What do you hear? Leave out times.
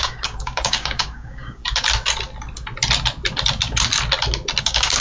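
Typing on a computer keyboard: quick, irregular runs of key clicks.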